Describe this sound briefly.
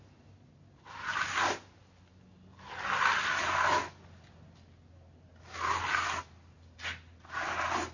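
Plastic hand float scraped across wet mortar on a rough cement wall, spreading and smoothing a thin skim coat.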